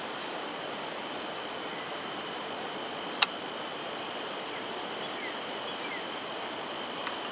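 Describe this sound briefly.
Outdoor ambience of steady insect trilling with a few faint bird chirps over a noise haze.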